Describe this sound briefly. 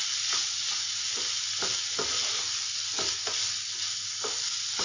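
Minced meat with onion, capsicum and green chilli sizzling as it fries in a pan.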